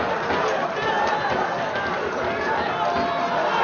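Live sound of an open-air football match: scattered, distant shouts and calls of voices across the ground over an even background hiss. It grows a little louder near the end as an attack reaches the goal area.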